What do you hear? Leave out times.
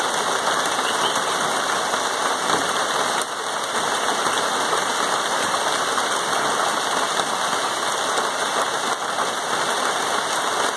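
Steady rain falling on rainforest foliage: a constant, even hiss with no let-up.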